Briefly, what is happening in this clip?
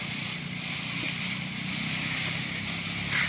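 A steady low drone like a distant engine runs under a high hiss.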